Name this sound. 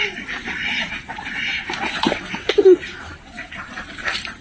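duck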